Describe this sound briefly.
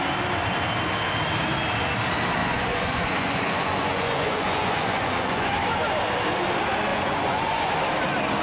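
A packed baseball stadium crowd cheering, a loud and steady roar that does not let up, celebrating the home team's walk-off win.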